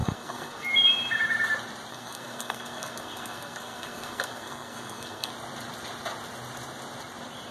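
Steady rain falling, with scattered drips. About half a second in, a bird gives a quick burst of short, high chirps. There is a soft low thump just after the start.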